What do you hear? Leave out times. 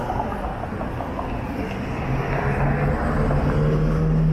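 City street traffic: cars passing with tyre and engine noise.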